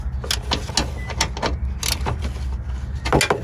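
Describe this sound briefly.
Hand ratchet wrench clicking in short runs as bolts are worked, with scattered knocks of tools and parts.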